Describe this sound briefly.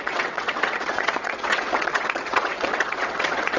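Roomful of people applauding steadily, a standing ovation of sustained hand clapping.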